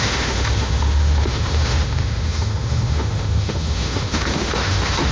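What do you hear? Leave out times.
Rummaging through trash in a dumpster: irregular rustling with scattered sharp knocks and clicks, over steady wind noise on the microphone.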